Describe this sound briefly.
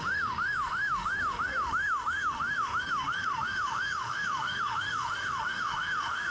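Fire engine sirens sounding a fast yelp.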